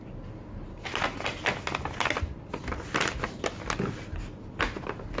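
Rolls of washi tape and paper packaging handled and set down on a tabletop: a quick irregular run of light clicks and taps with paper rustling, ending in a louder rustle.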